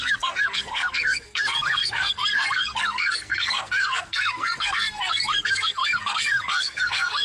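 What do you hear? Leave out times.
Several dogs barking and yapping in quick, overlapping calls with hardly a break, as a pack does when holding a cornered reptile at bay.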